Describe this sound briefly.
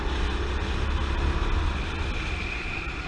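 Honda four-stroke single-cylinder kart engine running at speed on track.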